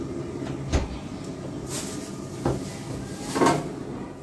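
A few separate knocks and clicks, like household objects being handled, over a low steady hum; the loudest comes a little past the halfway point.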